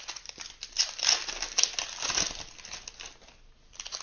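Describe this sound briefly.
Foil trading-card packs being torn open and crinkled by hand.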